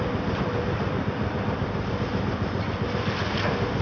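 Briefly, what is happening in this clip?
Caterpillar 374F large excavator working on a demolition: a steady engine drone with a thin constant whine, over continuous crunching and clattering of broken building material.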